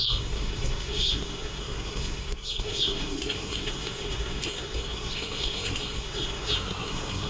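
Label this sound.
sparrow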